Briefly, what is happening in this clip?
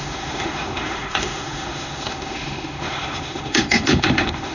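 Ground meat, tomato and vegetable mixture sizzling in a pot as it is stirred.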